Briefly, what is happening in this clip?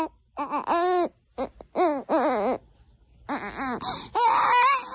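A newborn baby, about 50 days old, crying on waking.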